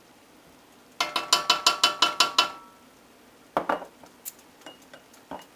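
About ten quick, ringing taps of kitchenware against a stainless steel sauté pan, as tomato paste is knocked out of a small dish into it. A second or so later comes a louder clatter, then a few light clicks of a utensil in the pan.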